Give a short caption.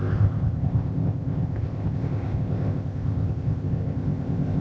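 Rock-bouncer buggy's engine running hard and revving as it climbs a steep rocky hill.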